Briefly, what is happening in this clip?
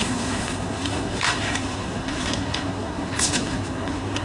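Gloved hands handling a plastic Blu-ray case and its paper art cards and inserts: light rustling and clicks.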